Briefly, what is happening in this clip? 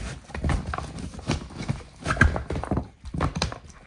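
A dog gnawing and crunching a lamb bone: irregular cracks and chews.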